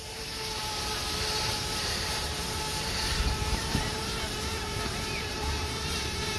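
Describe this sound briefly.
Quadcopter drone's propellers buzzing steadily as it climbs.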